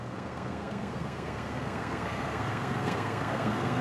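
Steady distant engine rumble with a low hum, growing slowly louder.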